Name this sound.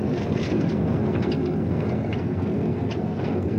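rumble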